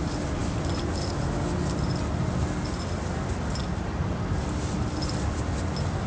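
Small metal tags on a Yorkshire terrier's collar jingling in short, irregular bursts as the dog rolls and wriggles on its back in the grass, over a steady low rumble.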